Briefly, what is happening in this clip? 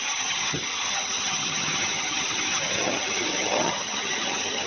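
Sawmill band saw running, its blade ripping long boards off a mahogany log, a loud, steady mechanical noise with a high hiss.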